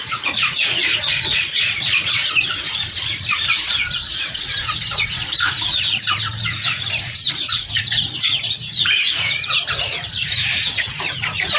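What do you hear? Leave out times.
Aseel chickens clucking.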